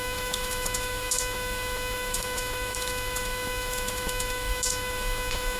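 A steady electrical hum with a faint whine of several even tones, and a few faint keyboard clicks scattered through it as a password is typed twice at a terminal prompt.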